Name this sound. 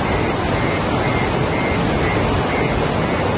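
rushing noise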